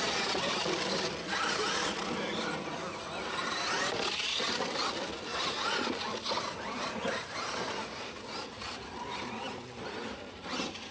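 Electric motors of radio-controlled Losi LMT monster trucks racing on dirt, whining up and down in pitch as the throttle is worked, over a steady rush of tyre and drivetrain noise, with a few short knocks.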